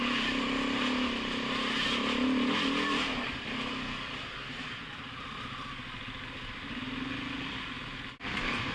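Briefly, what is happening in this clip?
Off-road motorcycle engine heard from on the bike as it rides a dirt trail, the revs rising and falling again and again with the throttle.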